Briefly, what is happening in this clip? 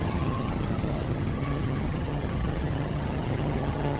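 City street traffic: cars and vans running and passing close by, a steady mix of engine and tyre noise.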